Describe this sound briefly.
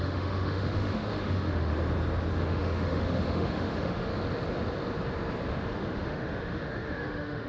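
Yamaha Fazer 150 motorcycle's single-cylinder engine running while riding, mixed with wind and road noise.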